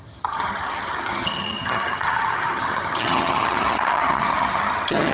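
Table tennis ball knocking back and forth on paddles and table during a rally, a sharp click about every second, with a short echo after each.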